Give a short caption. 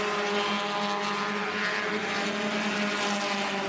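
Several four-cylinder stock car engines racing together around a short oval at high revs, their overlapping pitches sliding up and down as the drivers lift and accelerate through the turns.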